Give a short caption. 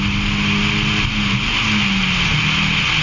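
Dodge Neon's four-cylinder engine pulling at speed on track, its pitch climbing and falling with gear changes, over steady wind and road noise.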